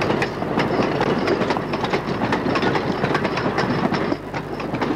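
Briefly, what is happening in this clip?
A train of coal hopper wagons rolling past, wheels clattering over the rail joints in a steady dense run of clicks.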